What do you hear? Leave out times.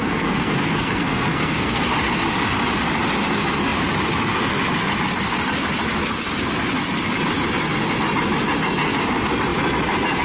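A long freight train's cars rolling steadily past, with continuous wheel-on-rail noise that holds an even loudness throughout.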